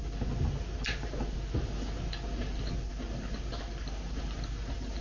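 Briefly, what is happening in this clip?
A fork clicking on a dinner plate while eating.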